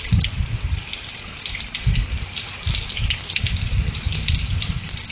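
Heavy rain pouring: a steady hiss dotted with many sharp drops and splashes, over a low uneven rumbling.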